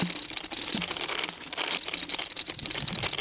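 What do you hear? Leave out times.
Bicycle rolling over a rough, uneven stone-paved path, the bike and the hand-held camera rattling and clattering without a break.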